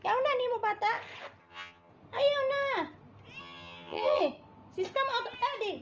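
A cat in labour meowing repeatedly and loudly: a series of short calls that rise and fall in pitch, with one longer, held call about halfway through.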